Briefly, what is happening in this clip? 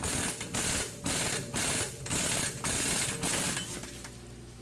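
Pneumatic impact wrench hammering on a screw-type hub puller in about a dozen short trigger bursts, working to pull a Willys Jeep's rear brake hub off the axle shaft.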